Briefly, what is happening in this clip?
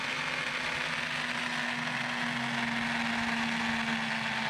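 Corded electric drill running steadily under load, spinning strands of twine to twist them into rope.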